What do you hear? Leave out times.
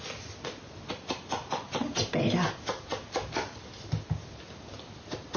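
Foam sponge dauber tapped on an ink pad and dabbed along the edges of a cardstock panel.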